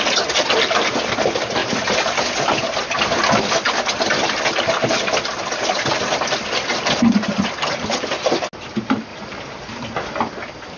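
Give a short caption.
A group of pigs slurping and chomping wet feed at a trough: a dense, continuous run of wet smacking and clicking.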